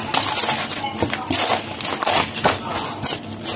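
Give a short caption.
Hands kneading soft, wet maida (refined wheat flour) paratha dough in a plastic bowl: irregular sticky squishes and smacks as the dough is pressed and folded while water is worked into it.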